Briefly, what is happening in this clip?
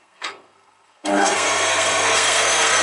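A single click.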